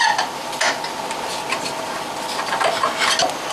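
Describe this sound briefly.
Small metallic clicks and ticks of a screwdriver working the little screws of a milling machine's top cover.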